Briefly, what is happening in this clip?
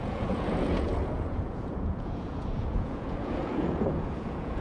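Steady low outdoor rumble, with wind buffeting the microphone in slow swells.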